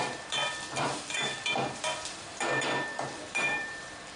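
Metal spoon stirring fried onions and sugar in a small stainless steel pot, clinking against the pot's side about twice a second, each clink ringing briefly. The stirring stops shortly before the end.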